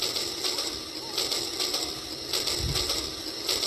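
Battery toy steam locomotive running along its track, playing a rhythmic steam-chugging effect: hissing chuffs in pairs, repeating about once a second. A low thump comes about two and a half seconds in.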